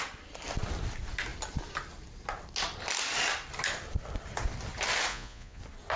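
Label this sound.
power ratchet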